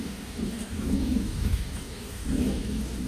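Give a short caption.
Rolling thunder.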